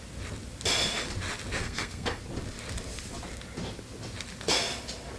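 A person breathing out hard twice, about four seconds apart, with the effort of single-leg chair lunge reps.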